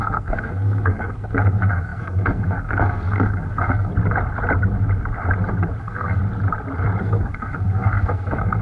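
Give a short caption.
Pedal-driven fishing kayak under way in choppy water: a steady low rumble with water slapping and splashing against the hull.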